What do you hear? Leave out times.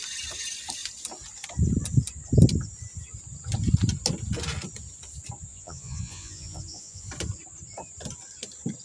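Insects buzzing with a steady high tone, under scattered clicks and a run of loud low thumps and knocks from handling on the boat.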